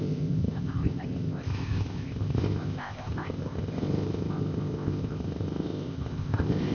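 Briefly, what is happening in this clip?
A heavily loaded dirt motorcycle's engine running at low revs as it is eased over a rocky track.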